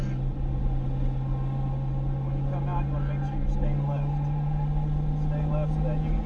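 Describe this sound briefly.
Acura RSX Type-S's K20 four-cylinder engine under load at track speed, heard from inside the cabin with road and wind noise.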